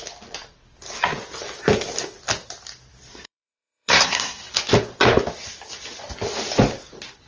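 Clear plastic wrapping crinkling and rustling in irregular crackles as it is pulled off a cardboard box, with a few light clicks of the box being handled; the sound drops out completely for about half a second partway through.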